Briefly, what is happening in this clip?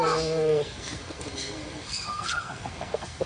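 Aseel rooster crowing.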